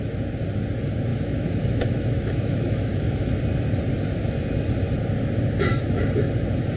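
Steady whirring of a kitchen ventilation fan, with a couple of light taps, about two and five and a half seconds in.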